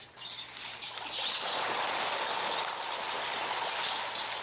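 Catfish thrashing at the surface in a feeding frenzy: loud, continuous splashing that starts about a second in. Birds chirp throughout.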